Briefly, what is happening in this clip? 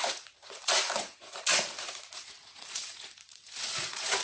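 Plastic outer sleeve of a vinyl LP crinkling as the record is handled and taken out of it.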